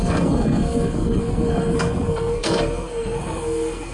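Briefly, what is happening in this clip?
JCB backhoe loader's diesel engine running under load, with a steady hydraulic whine, as the backhoe arm works the earth. A few sharp knocks and clanks stand out.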